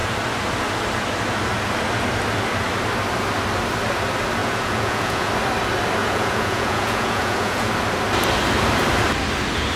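Steady rushing noise with no distinct events, turning a little louder and brighter for about the last second.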